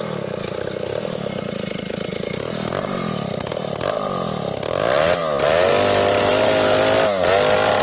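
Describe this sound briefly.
Stihl chainsaw idling.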